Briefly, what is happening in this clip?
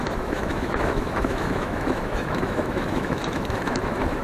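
Bicycle rolling fast along a dirt forest trail: steady tyre and wind noise with scattered clicks and rattles.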